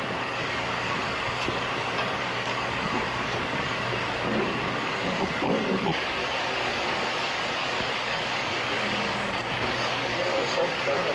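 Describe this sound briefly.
Steady hum and hiss of a submarine control room.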